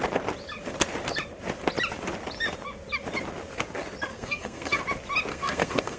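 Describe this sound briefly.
A large flock of birds calling over one another: many short, repeated call notes mixed with sharp clicks.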